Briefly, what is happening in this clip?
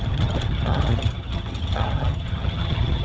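Mountain bike ridden fast down a dirt downhill trail, heard from a rider-mounted camera: wind buffeting the microphone over the crunch of tyres on packed dirt and the bike rattling. Sharp knocks come now and then.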